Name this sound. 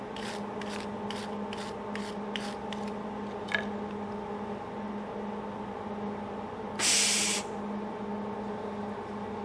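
welder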